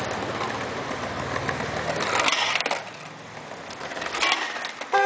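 Skateboard wheels rolling over sidewalk paving slabs with a car engine running close by, then a car horn honks once, loud, for under a second near the end.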